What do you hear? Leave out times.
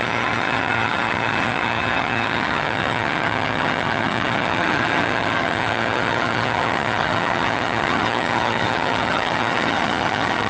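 Diesel multiple-unit train's engine running steadily at the platform.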